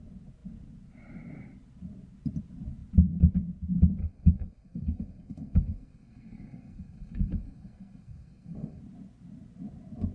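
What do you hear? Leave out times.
Irregular keyboard keystrokes and mouse clicks picked up by a desk microphone, heard as dull thumps with a few sharper clicks, including Ctrl+Z keypresses.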